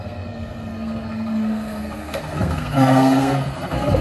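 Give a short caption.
CNG Peterbilt 520 garbage truck with a McNeilus ZR automated side loader running.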